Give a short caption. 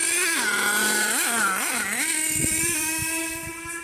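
HPI Savage nitro RC monster truck's small two-stroke glow engine running as the truck drives.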